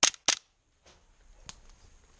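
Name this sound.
airsoft gun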